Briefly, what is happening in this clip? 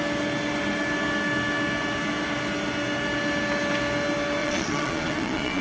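Holztek PRO-R4F four-head CNC nesting router running: a steady machine whine of several held tones over a hum of motors and dust extraction.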